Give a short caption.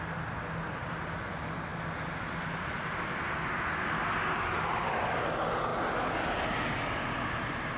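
Gulfstream G650ER business jet taxiing, its two Rolls-Royce BR725 turbofans running at low taxi thrust.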